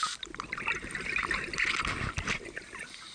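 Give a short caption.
Scuba regulator exhaust bubbles heard underwater.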